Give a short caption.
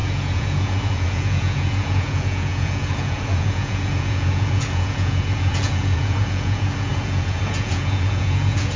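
Hotpoint Reversomatic 9327 vented tumble dryer running on its low heat setting: a steady, low rumble from the motor and turning drum.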